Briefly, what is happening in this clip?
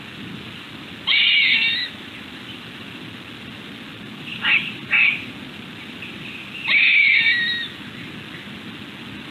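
Songbird calls over faint outdoor background: a scattering of short, sharp chips.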